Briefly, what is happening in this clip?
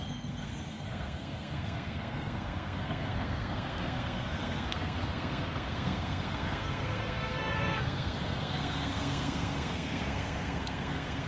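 Steady city road traffic: cars and buses passing on a wide avenue, a continuous rush of engines and tyres.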